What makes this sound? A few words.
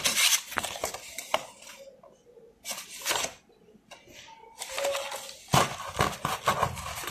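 plastic packaging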